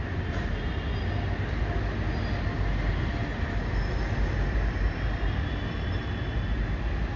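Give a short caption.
Street traffic with a steady low engine rumble.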